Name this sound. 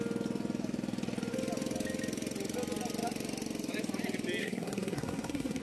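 engine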